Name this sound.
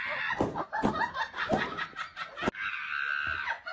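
laughter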